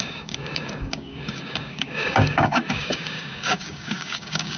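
Scattered small clicks and scraping of a small screwdriver prying at the plastic locking tab of an ignition coil's electrical connector to unclip it, with a short cluster of clicks about halfway through.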